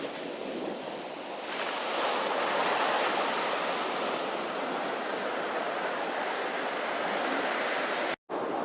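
Ocean surf breaking and washing up a sandy beach, a steady rushing of water that swells a little about a second in. The sound drops out for an instant near the end.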